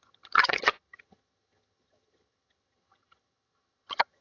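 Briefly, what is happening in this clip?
Muffled underwater sound picked up through a waterproof action-camera housing.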